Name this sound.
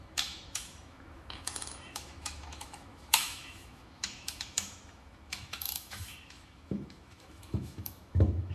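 power tool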